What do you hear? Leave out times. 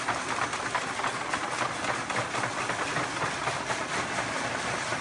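A dining hall full of people banging forks and spoons on tables and trays and clapping.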